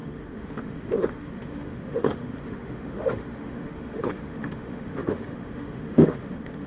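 A person gulping a fizzy milk soda from a plastic cup, a swallow about once a second, seven in all, the loudest about six seconds in.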